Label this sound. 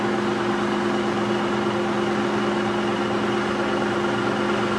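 machine hum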